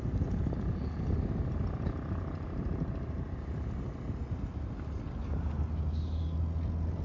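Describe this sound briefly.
First-generation Toyota Vios driving along a road: a steady low rumble of engine and road noise.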